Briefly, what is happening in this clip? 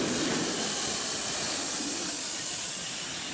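Steam-hauled passenger train running past on the rails, its coach wheels rolling and clattering, fading steadily as the train moves away.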